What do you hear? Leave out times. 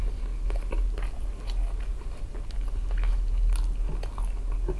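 Close-up chewing and biting of a smoked turkey leg: wet smacks and clicks of the mouth come again and again throughout.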